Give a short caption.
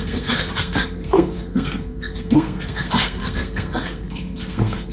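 Puppy panting and huffing in irregular short bursts as it play-fights with a cat, with scuffling on a blanket over a tile floor.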